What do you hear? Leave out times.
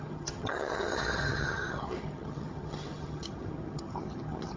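A shot glass of soju is knocked back and set down with a click.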